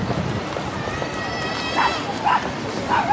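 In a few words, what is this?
dog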